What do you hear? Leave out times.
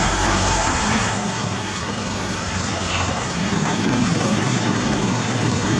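Diesel engines of a Cat 320D excavator and an Isuzu dump truck running.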